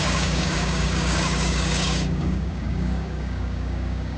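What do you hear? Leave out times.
Engine of a trailer-mounted hot-water pressure washer running steadily under a dense hiss of high-pressure water spray.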